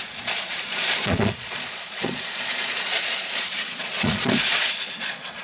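A plastic produce bag rustles as broccoli is handled, with two sharp knocks, about a second in and again after four seconds, and a couple of fainter ones.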